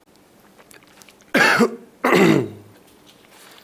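A man coughing twice in quick succession, the second cough trailing off lower in pitch.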